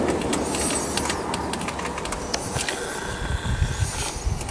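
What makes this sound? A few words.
gunshot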